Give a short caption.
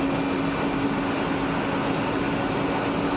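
A bus under way, heard from inside the driver's cab: engine and road noise with a steady, even hum held throughout.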